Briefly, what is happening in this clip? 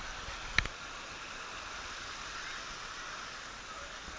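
Stream water rushing over rocks in small cascades, a steady hiss.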